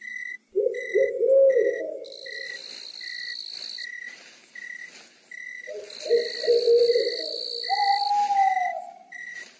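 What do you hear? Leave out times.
Night-time forest sounds.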